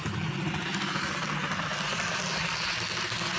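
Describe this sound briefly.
Graham Farish N gauge Class 42 Warship model locomotive running along the track, its wheels making a fast, uneven clicking rattle over the rail joints and pointwork, over a low steady hum.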